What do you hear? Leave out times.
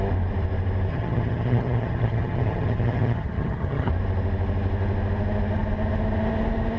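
Honda CBR600RR sport bike's inline-four engine running at a steady cruise, its note slowly rising and dropping briefly a few times as the throttle changes, with steady wind noise throughout.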